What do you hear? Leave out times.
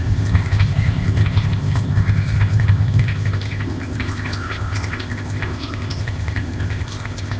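Water splashing and dripping in a stainless-steel sink as a cat laps from a glass of water, with many small ticks over a steady low hum.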